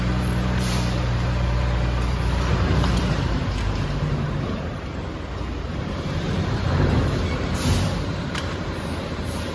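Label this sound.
garbage truck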